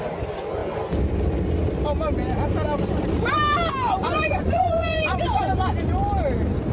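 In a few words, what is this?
car wash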